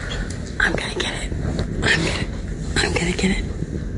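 A large dog snuffling and blowing air through its nose into a leather couch cushion: about four short breathy bursts.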